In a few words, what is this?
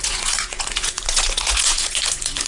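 plastic packaging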